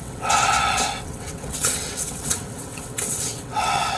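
Noodles slurped from a bowl twice, each slurp just under a second long, the second near the end.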